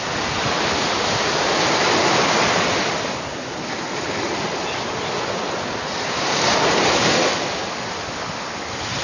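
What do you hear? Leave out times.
Small ocean waves breaking and washing up a sandy beach.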